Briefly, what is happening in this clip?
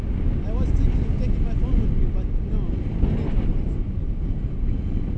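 Wind buffeting the action camera's microphone in tandem paraglider flight.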